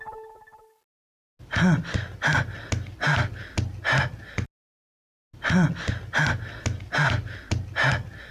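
A voice panting hard in short, quick voiced gasps, about three a second. There are two runs of around nine breaths each, with a pause of nearly a second between them, the effortful breathing of someone running.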